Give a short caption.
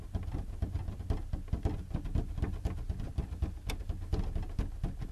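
Fingertips tapping and drumming on the plastic housing of a Canon PIXMA printer, with a heavy thudding close to the microphone.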